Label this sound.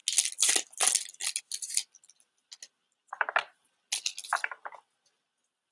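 foil wrapper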